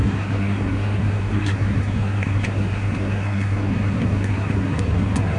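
Steady low background hum, with a few faint, sparse clicks as the plastic parts of a building-toy dinosaur figure are handled and fitted.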